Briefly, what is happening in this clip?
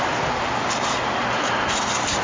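A paring knife cutting into a peeled apple held in the hand, a few short crisp cuts, over the steady rush of river water.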